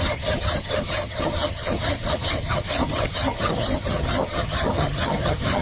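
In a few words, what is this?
hand saw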